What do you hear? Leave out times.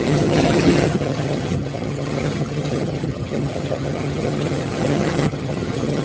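Steady rushing of water churning as it flows into a small concrete irrigation ditch.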